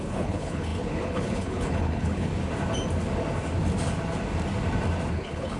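The Overland passenger train running along the track, heard from inside the carriage: a steady low rumble of wheels on rail with a few faint knocks from the bumpy ride.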